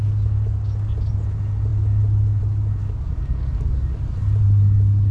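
Wind buffeting the microphone: a steady low rumble that swells near the end.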